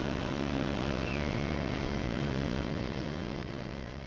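Motorcycle riding at speed on a highway: a steady rush of wind over the microphone with the engine running low underneath, fading out near the end.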